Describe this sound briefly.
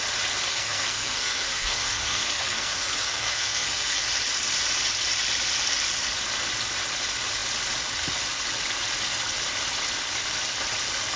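Southern fried chicken pieces deep-frying in a pan of hot oil: a steady, even sizzle of bubbling oil.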